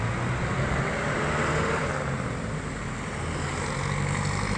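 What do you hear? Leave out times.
Road traffic: vehicles passing by, their noise swelling and fading several times over a steady hum of traffic.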